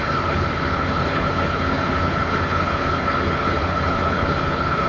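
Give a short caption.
Single-engine ultralight aircraft's engine and propeller running steadily in flight, heard from inside the cockpit, with a constant high-pitched tone over the noise.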